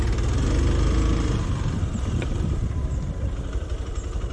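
Hero XPulse 200 single-cylinder motorcycle engine running under the rider on a dirt trail, pulling steadily at first, then easing off about one and a half seconds in to a quieter, slower thudding beat.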